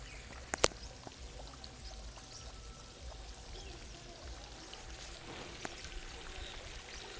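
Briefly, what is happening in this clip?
Light rain with water dripping and trickling, many small drops ticking faintly over a soft hiss.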